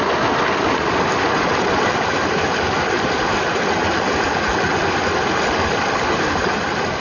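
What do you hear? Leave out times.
Creek water rushing over rocks in a small rapid.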